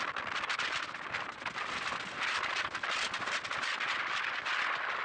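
Strong gusty wind on the microphone: a loud, rushing noise that swells and eases in gusts every second or so.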